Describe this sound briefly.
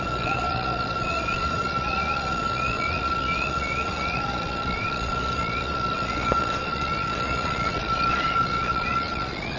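Night insects and frogs calling.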